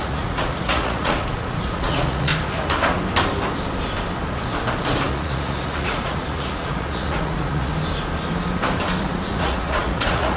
Auckland, New Zealand - Rail bridge, tin roof in rain
Under an open rail bridge there are tin roofs that protect cars from the trains above.
Sony PCM-D50, on board mics.
17 September 2016, ~15:00